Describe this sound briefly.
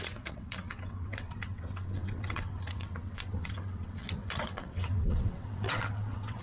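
A seasoning packet being cut open with a folding pocketknife and handled: a quick string of small clicks, crinkles and rustles.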